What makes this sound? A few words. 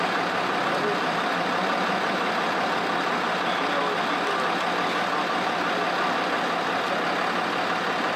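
fire engine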